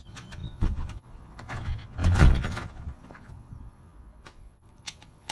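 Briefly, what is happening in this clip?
A white uPVC door's lever handle being worked and the door opened: a string of handle and latch clicks and knocks.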